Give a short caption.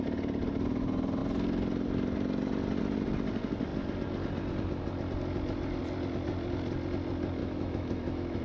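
Motorcycle engine running as it is ridden.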